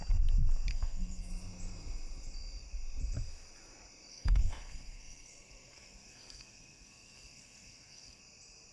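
Camera-handling noise: rubbing and bumps against clothing and the tree stand, with one sharp knock about four and a half seconds in, then quiet. A steady chorus of insects trills in the background throughout.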